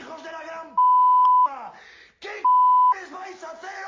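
Two loud, steady, high-pitched censor bleeps cut into shouted Spanish speech: a longer one about a second in and a shorter one near three seconds. They are bleeping out swear words.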